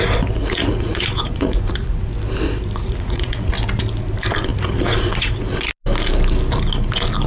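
Close-miked chewing of a handful of rice and rohu fish curry eaten by hand, with many short mouth clicks. The sound drops out for an instant about five and a half seconds in.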